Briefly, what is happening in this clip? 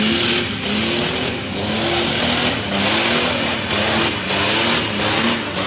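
An off-road 4x4's engine revving up and down in repeated quick bursts as it works through deep ruts. Each burst comes with a rough hiss.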